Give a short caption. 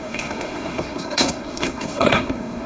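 Scattered small clicks and light metallic clinks of hand tools and small parts being handled during camcorder disassembly.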